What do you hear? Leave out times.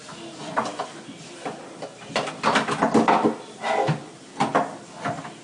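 Scattered light knocks and clicks of plastic toy-kitchen pieces being handled: small doors opening and shutting and toy dishes clattering.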